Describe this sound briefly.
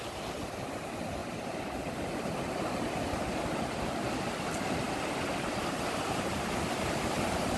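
Ocean surf washing and breaking on the shore: a steady rushing.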